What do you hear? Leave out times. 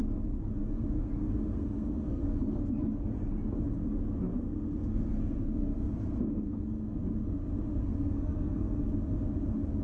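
Running noise of a JR East E257 series limited-express train at speed, heard inside the passenger car: a steady rumble of wheels on rail.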